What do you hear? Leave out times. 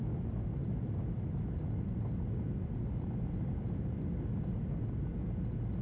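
Boeing 737-800 cabin noise on final approach with flaps extended: the CFM56-7B engines and rushing airflow make a loud, steady rumble, with a faint steady hum above it.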